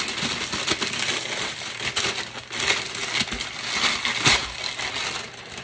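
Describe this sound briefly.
Thin clear plastic wrapping bag crinkling and crackling as it is handled and unwrapped.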